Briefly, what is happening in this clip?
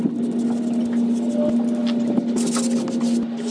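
Workshop handling sounds: plywood panels and blue masking tape being laid out and taped together, with scattered clicks, taps and tape noises.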